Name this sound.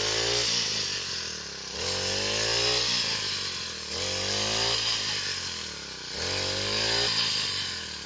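brush cutter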